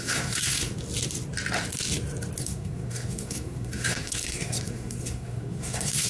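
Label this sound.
papad crumbs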